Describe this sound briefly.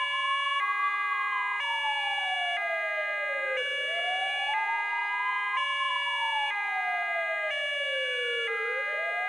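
Ambulance siren in a slow wail.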